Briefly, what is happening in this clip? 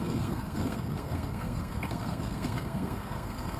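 Steady wind rushing over a handlebar-mounted camera's microphone on a moving bicycle, mixed with a low rumble from the tyres and handlebars over hexagonal paving stones.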